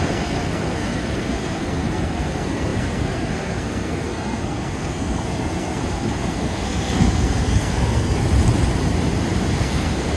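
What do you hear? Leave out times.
Ocean surf.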